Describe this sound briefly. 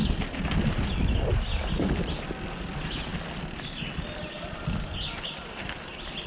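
Mountain bike rolling over a dirt and gravel trail, with uneven rumbling wind noise on a helmet-mounted camera.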